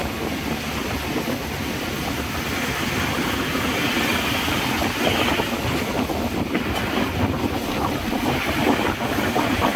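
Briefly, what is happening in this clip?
Moving bus heard from inside the cabin: engine and tyre rumble with wind rushing past an open window.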